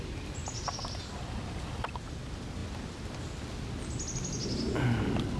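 A bird calling twice outdoors, each call a short run of high notes stepping downward, about half a second in and again about four seconds in, over steady background noise. A single sharp click comes about one and a half seconds in.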